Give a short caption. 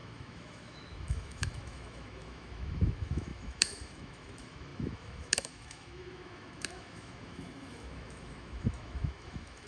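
A metal podiatry instrument clicking and scraping against a thickened, overgrown toenail.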